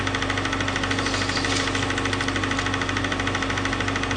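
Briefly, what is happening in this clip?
A film projector running: a steady mechanical whir and clatter with a constant hum.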